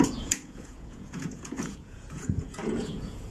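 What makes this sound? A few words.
microwave disassembly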